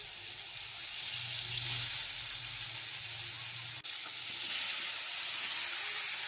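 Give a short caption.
Button mushrooms dropped into hot oil in a metal wok, sizzling loudly at once.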